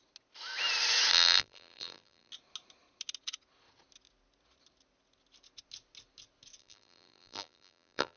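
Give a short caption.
Hands assembling small 3D-printed plastic parts with screws: scattered light clicks and taps of plastic and metal screws being handled.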